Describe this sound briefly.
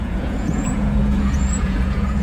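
Steady low hum of an idling car heard inside its cabin.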